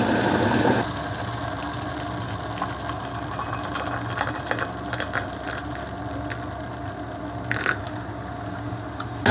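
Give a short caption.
Hot water poured from a gooseneck kettle onto a rooibos tea bag in a mug, with light clinks and ticks.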